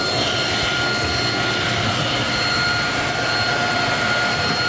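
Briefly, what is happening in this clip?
Simplus handheld vacuum cleaner running steadily with a high motor whine while its crevice nozzle sucks along a wall-and-ceiling corner.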